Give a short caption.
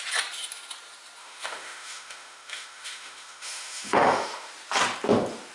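Thin wooden strips being handled on a workbench: light taps and rubs.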